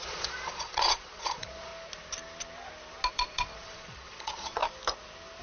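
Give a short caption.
Metal garlic press clicking and clinking against a glass bowl as garlic is squeezed through it and knocked off into yogurt.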